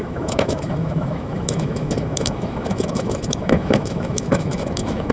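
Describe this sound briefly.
Typing on a mechanical keyboard: irregular, unhurried key clacks.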